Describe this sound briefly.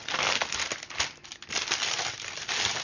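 Thin plastic bags crinkling and rustling as a plastic model kit's runners are handled and unwrapped.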